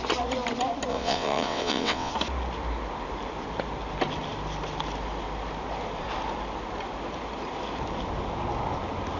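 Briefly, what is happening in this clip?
Rolling bicycle ride: a steady rumble of tyres on pavement with wind on the microphone.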